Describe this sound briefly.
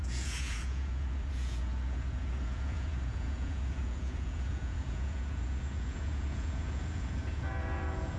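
BNSF diesel freight train passing: the locomotives' engines rumble low and steady.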